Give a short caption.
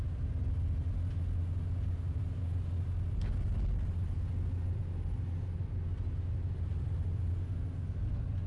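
SANY hydraulic excavator's diesel engine running steadily under load, a deep, loud drone heard from inside the cab while the bucket pushes loose soil.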